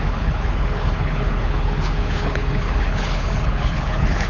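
Steady outdoor background rumble and hiss, heaviest in the low end, with no distinct event standing out.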